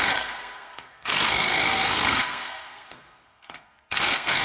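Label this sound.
impact wrench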